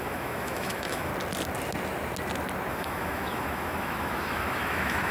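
CSX freight train of coal hopper cars rolling past, a steady rumbling noise, with three sharp clicks about one to two seconds in.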